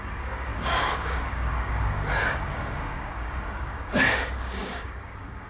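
A man breathing hard through a set of press-ups: a short, forceful exhale every second or so, about five in all, the strongest about halfway through.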